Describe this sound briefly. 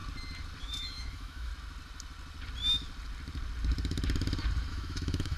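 Motorcycle riding over a rough, rocky mountain track, heard from a camera mounted on the bike: the engine runs under wind noise, with frequent low thuds and rattles from bumps in the road.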